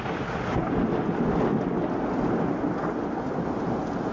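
A loud thunderclap about a second in, then thunder rumbling on over heavy, wind-driven rain.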